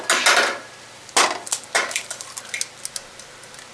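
An egg being tapped against the rim of a bowl and cracked open: a few quick taps at the start, one sharp crack about one and a half seconds in, then small clicks of shell as it is pulled apart.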